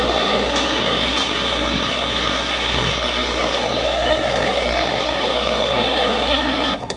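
Breville Barista Express espresso machine's vibratory pump buzzing steadily while pulling a double shot, then cutting off suddenly about six and a half seconds in as the shot ends. This is a first shot that the owner afterwards judges went wrong, which he puts down to too coarse a grind and too little coffee in the basket.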